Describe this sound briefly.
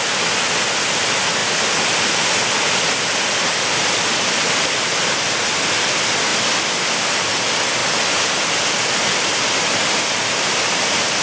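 Mountain torrent pouring over rocks and a small waterfall: a steady, unbroken rush of water.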